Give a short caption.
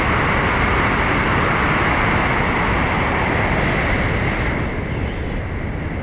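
Steady road and wind noise of a car driving along a highway.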